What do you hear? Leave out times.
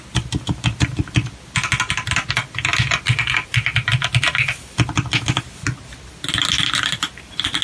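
Typing on a custom mechanical keyboard with a carbon steel case and vintage black switches.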